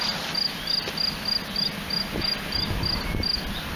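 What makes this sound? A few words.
insect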